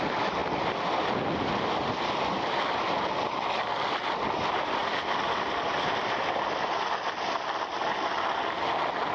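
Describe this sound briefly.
Off-road 4x4 driving along a snowy forest track, heard from inside the vehicle: steady engine and tyre noise.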